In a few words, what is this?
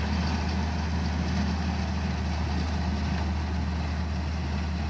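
tractor engine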